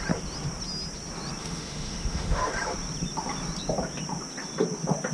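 Marsh ambience: a steady high-pitched insect drone with a few short bird chirps over it, and scattered clicks and rustles from the rod and reel being worked.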